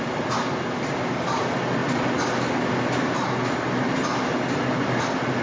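Steady industrial background of a running electroplating shop: a continuous rush of air with a low hum from fans and blowers, with a few faint light ticks.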